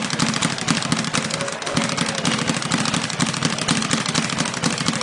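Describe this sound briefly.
Speed bag being punched fast and continuously: a rapid, even rattle of blows and rebounds.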